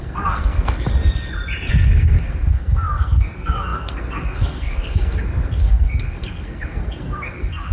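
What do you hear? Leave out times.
Outdoor ambience of wild birds chirping and calling in short, scattered notes throughout, over an intermittent low rumble.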